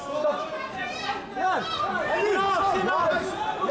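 Overlapping voices of several people talking and calling out.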